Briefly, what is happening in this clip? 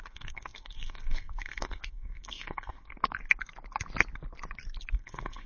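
Slime squished and kneaded close to binaural microphones: a dense, irregular run of wet squelches and crackling pops.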